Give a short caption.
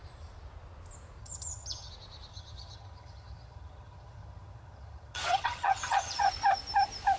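Turkeys gobbling.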